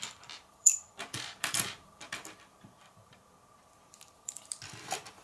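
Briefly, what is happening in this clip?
Plastic K'nex construction pieces clicking and snapping together as they are handled and fitted, with small rattles and taps of parts set on a wooden table.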